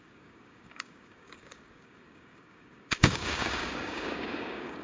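A click, then about two seconds later a flintlock Baker rifle firing a black-powder shot, its report coming in two quick cracks and followed by a long echo that dies away over about two seconds.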